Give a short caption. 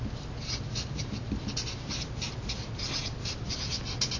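Marker pen writing on paper: short, irregular squeaky strokes, over a steady low hum.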